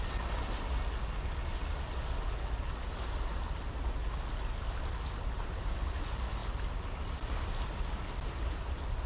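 Steady rush of a shallow, rocky creek flowing over riffles, with a constant low rumble underneath.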